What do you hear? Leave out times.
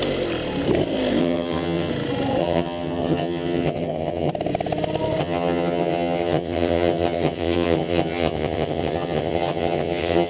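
Trials motorcycle engine revving up and down over and over, heard close up from a camera mounted on the bike, with a few sharp clattering knocks.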